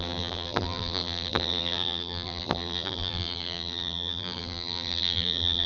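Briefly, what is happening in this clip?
Fireworks going off: a rapid, uneven string of sharp cracks and bangs.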